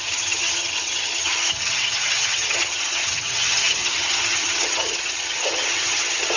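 Onion, garlic, ginger and green chilli paste frying in hot oil in a kadai, a steady sizzle as it is stirred with a wooden spatula.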